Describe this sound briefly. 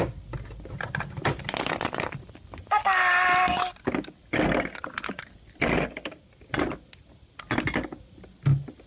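Plastic surprise eggs and small plastic toys being handled and snapped open: many sharp plastic clicks and knocks. Between them come four short high, voice-like pitched sounds, one of them sliding down in pitch.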